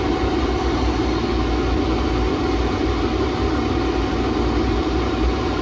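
Small cooling fans built into a LiPo battery charging case, running steadily: a constant airy hum with a faint steady tone.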